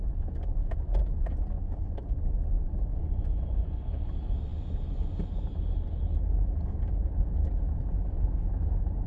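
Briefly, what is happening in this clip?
A 2018 Subaru Forester driving slowly over snow-covered dirt and gravel tracks, heard from inside the cabin: a steady low rumble of tyre, road and engine noise.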